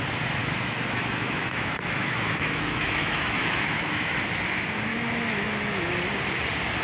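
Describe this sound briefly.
Wet-road street traffic in the rain.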